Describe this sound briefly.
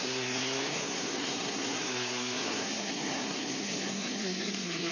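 Modified John Deere 4240 super stock pulling tractor's turbocharged diesel engine running flat out under load as it pulls the sled, with a high, steady turbo whine over the engine note.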